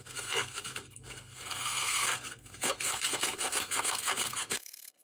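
Plastic film-developing reel twisted back and forth by hand, its two halves ratcheting with rapid clicks and rasps as 120 roll film feeds into the spiral. The sound stops abruptly near the end.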